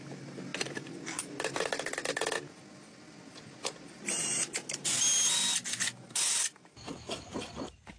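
Hands handling PVC pipe parts: a quick run of clicks and rattles, then a couple of seconds of loud scraping noise with brief squeaks, and a few soft knocks near the end.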